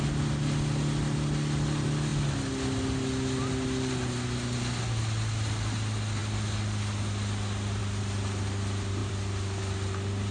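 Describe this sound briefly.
Speedboat engine running under way.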